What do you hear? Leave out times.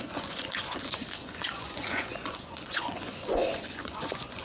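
Close-up eating sounds: chewing and biting of rice and smoked pork eaten by hand, with many short wet clicks and crunches.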